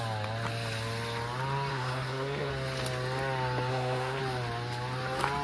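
An engine running steadily, its pitch wavering slightly up and down, with a couple of faint clicks.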